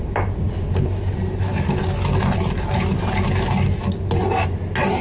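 A steel spoon stirring and scraping sugar into thickened, reduced milk in a steel pan, with a few sharp clicks of the spoon against the pan, over a low steady hum.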